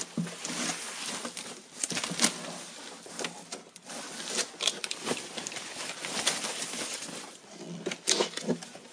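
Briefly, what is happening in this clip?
Packing paper and foam rustling and crinkling as a monitor is unpacked from its cardboard box, with many small clicks, scrapes and knocks of plastic parts and cardboard being handled.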